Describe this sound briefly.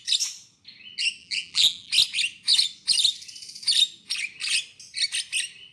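Javan myna (jalak kebo) lure-call recording.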